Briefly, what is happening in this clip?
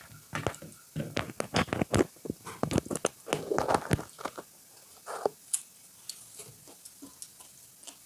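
Close-up mouth sounds of eating pizza by hand.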